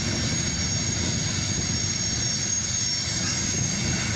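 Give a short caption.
CSX freight train's hopper cars rolling past on steel rails, their wheels squealing in several high, sustained tones.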